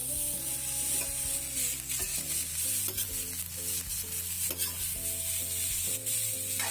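Shredded cabbage and carrots sizzling in a hot pan while a metal spatula stirs and tosses them, with scattered clicks and scrapes of the spatula on the pan. Low steady tones that change pitch in steps run underneath.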